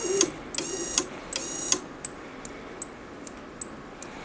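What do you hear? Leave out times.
PLC-controlled conveyor training unit running a program.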